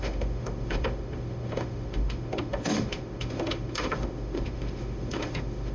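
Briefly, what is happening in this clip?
Fabric and zipper tape being handled and positioned at a sewing machine, giving soft rustles and small clicks.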